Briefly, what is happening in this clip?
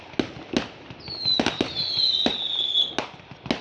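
Fireworks going off.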